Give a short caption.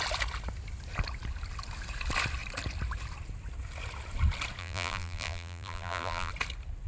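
Hands sloshing and splashing in shallow pond water.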